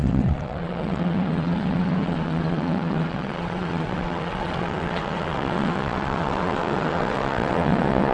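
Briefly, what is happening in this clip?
A motor running steadily with a low hum.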